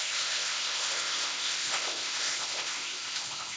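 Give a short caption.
Chopped small onions (shallots) tipped into hot oil with popped mustard seeds in a frying pan, sizzling loudly and steadily as they are stirred with a wooden spatula.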